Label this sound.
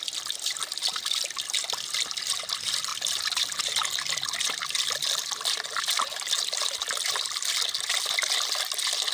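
pouring water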